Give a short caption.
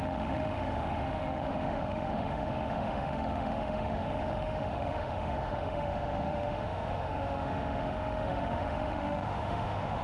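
Trailmaster MB200X minibike's Tillotson 225 cc single-cylinder four-stroke engine running at a steady cruise.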